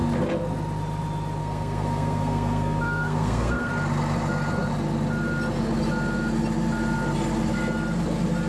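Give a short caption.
Komatsu D85EX-15 bulldozer's diesel engine running steadily, heard from the cab.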